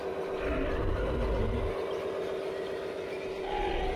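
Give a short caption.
Truck horn and engine sounds: a held horn tone with several low rumbling bursts.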